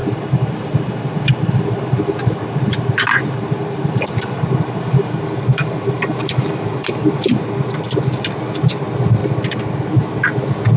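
Scattered light clicks and taps from the PS4 motherboard and small tools being handled on the bench during an HDMI port repair, over a faint steady hum.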